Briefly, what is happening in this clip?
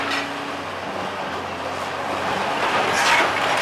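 Volvo tracked excavator demolishing a building.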